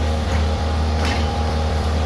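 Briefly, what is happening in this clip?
John Deere excavator's diesel engine running steadily as the machine raises its boom and pushes its bucket against a pine tree to knock it over.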